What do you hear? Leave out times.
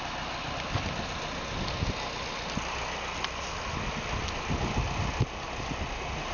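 Farm tractor engine running steadily while hauling a heavy raft up out of the water, with scattered knocks throughout.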